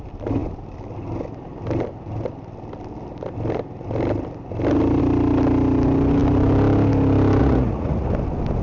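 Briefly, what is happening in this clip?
Vog 260 scooter's Linhai 257cc single-cylinder engine running while riding, with uneven knocks and buffeting on the microphone.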